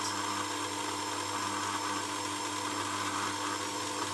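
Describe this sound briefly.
Electric stand mixer switched on.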